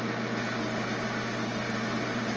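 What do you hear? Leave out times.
Metal lathe running with a steady motor-and-gear hum, its chuck spinning a quarter-inch steel rod while a cutting tool takes a relief cut in it.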